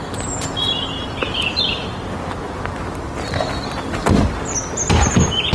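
Garden birds chirping, then about two-thirds of the way through one sharp, loud thud of a football being kicked, followed by a few softer steps on grass.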